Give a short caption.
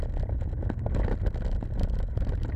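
Wind buffeting the microphone of a moving camera: a loud, steady low rumble.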